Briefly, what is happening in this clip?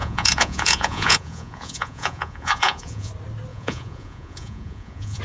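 Socket ratchet clicking and metal tools clinking while a very tight 19 mm sump plug is worked loose.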